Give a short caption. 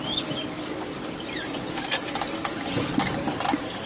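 Scattered light clicks and taps of small metal parts being handled as the cam chain tensioner and its gasket are fitted to a Honda Dio scooter engine.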